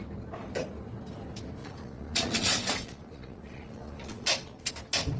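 Metal cookware clattering on a gas stove as pots are set on the burners: a burst of knocks and scrapes about halfway through, then three separate sharp clicks near the end.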